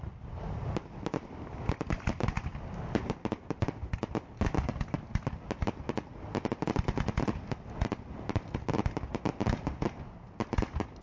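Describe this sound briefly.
Aerial fireworks shells bursting in sharp, loud bangs.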